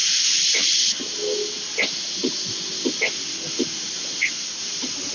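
Dual-action airbrush spraying acrylic paint: a loud hiss of air for about a second, then a lighter, steady hiss, then a second loud hiss near the end. A few faint ticks can be heard over it.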